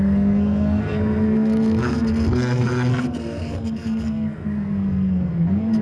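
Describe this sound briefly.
A Honda Integra DC5's four-cylinder engine running hard at high revs, heard from inside the cabin on track.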